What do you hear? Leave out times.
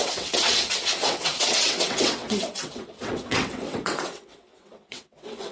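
Neapolitan mastiff dogs play-fighting.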